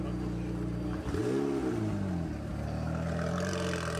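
McLaren 720S twin-turbo V8 running at low speed with a steady engine note. About a second in, it gives one short rev that rises and falls back, then settles into steady low running.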